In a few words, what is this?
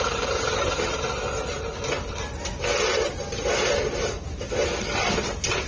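rebar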